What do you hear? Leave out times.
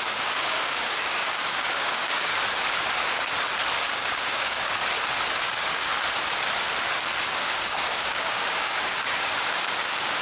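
Light rain falling steadily on a large Monstera leaf: an even wash of small drops with a few louder ticks scattered through.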